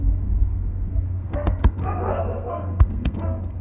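Scattered keystrokes on a computer keyboard: about half a dozen sharp clicks in the second half, over a steady low electrical hum.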